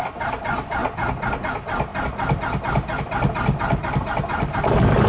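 Scottish Aviation Bulldog's four-cylinder Lycoming engine being cranked by its starter after priming, turning over in a steady rhythm of compression beats. About five seconds in it catches and runs, suddenly louder.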